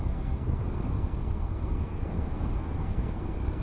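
Royal Enfield Himalayan's single-cylinder engine running steadily at road speed, heard mixed with a steady low wind rumble on the microphone.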